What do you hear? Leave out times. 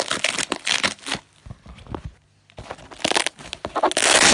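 A fabric LiPo safe battery bag being opened and handled: two loud bursts of rustling and crinkling.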